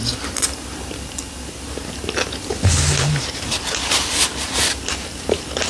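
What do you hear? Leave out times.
Eating shrimp summer rolls: the soft rice paper roll is bitten, the lettuce and vegetables inside crunch, and wet chewing clicks and smacks follow.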